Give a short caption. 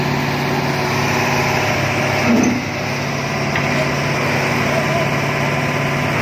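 Hitachi 200 excavator's diesel engine running steadily under load as the machine crawls on its tracks up onto a truck trailer.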